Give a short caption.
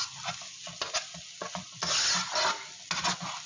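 Metal spatula scraping and knocking irregularly against a wide black pan as chopped egg and vegetables are stir-fried, over a steady sizzle.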